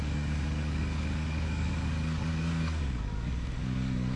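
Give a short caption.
Yamaha Tracer 9 GT+ motorcycle's 890 cc three-cylinder engine heard from the bike while riding at low speed, with wind and road noise.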